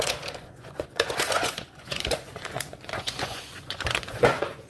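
Crinkling and crackling of foil soft-plastic bait packages and rustling cardboard as hands dig through a cardboard tackle box, with many sharp irregular crackles.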